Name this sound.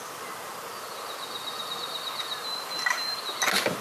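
insect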